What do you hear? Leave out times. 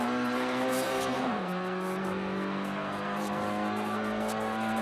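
Race car engine heard from inside the cockpit under hard acceleration, rising steadily in pitch and dropping sharply at each upshift.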